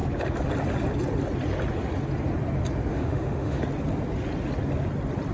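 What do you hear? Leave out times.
Feet splashing and sloshing in shallow river water as someone wades in and out at the bank, over a steady low rumble.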